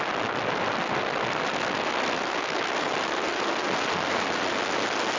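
Steady rushing noise of wind and tyres on sand as a Honda CBR929RR Fireblade sport motorcycle rides across a beach.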